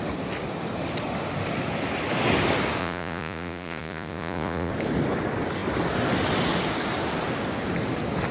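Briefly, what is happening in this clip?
Small sea waves breaking and washing up a coarse sand beach.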